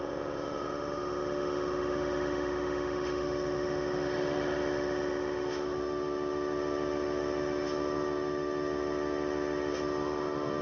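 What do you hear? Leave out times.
Small electric air compressor running steadily and filling its tank on a test run, with a loud, even motor hum.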